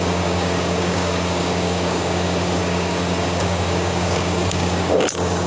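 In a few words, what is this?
TIG welder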